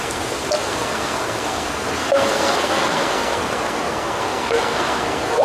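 Lagoon water lapping gently over a steady hiss, with four small plops and splashes; the loudest comes about two seconds in.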